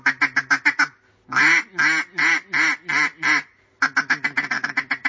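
Lynch Mob Jezebel duck call blown by mouth: a fast chatter of short quacks, then six longer, louder quacks about three a second, then after a brief pause another fast run of short quacks.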